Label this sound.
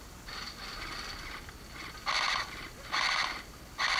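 airsoft gun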